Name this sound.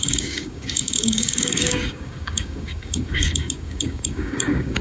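iPod click wheel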